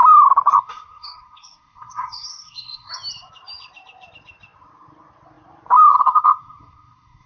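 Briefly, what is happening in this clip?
Zebra dove (perkutut) cooing.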